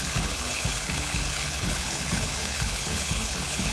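Chopped onion, capsicum and spring onion with garlic and ginger frying in a little oil in a non-stick kadhai, a steady sizzle, with a light tap near the end.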